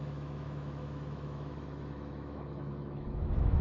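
Car running, heard from inside the cabin: a steady low hum, with a low rumble that grows louder about three seconds in.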